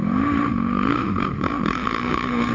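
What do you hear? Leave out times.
Yamaha sport quad's engine under hard riding, revving up and dropping back again and again as the throttle is worked and gears change. It eases off briefly a few times.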